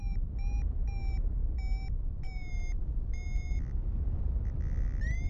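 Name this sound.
variometer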